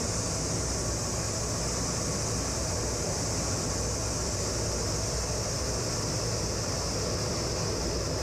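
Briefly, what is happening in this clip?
Steady drone of an A-10 Thunderbolt II's twin General Electric TF34 turbofan engines and airflow, heard inside the cockpit.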